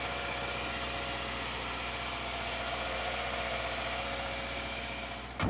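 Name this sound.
car engine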